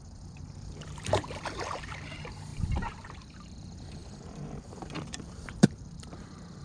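Scattered knocks and thumps of handling aboard a bass fishing boat just after a bass is landed, with a low thump about two and a half seconds in and a single sharp click near the end, over a steady low hum.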